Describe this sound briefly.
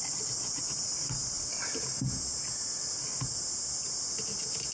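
A few scattered clicks and knocks of hand tools on a rubber heater-coolant hose as it is worked on for cutting.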